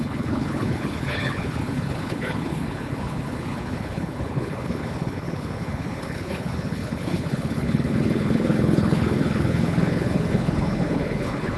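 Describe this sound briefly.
Street traffic running steadily past.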